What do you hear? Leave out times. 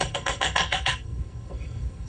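Plastic cap being screwed onto a SodaStream bottle of water.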